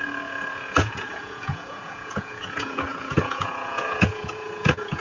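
Scattered computer keyboard key presses and clicks, about eight sharp ones, the loudest about a second in, over a faint steady hum.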